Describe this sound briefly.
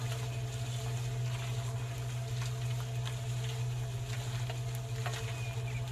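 A small electric motor hums steadily, with scattered light clicks and patter over it.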